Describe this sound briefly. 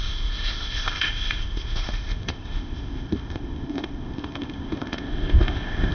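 Long fingernails tapping on a small hard black case held up to the microphone: quick, light, irregular clicks.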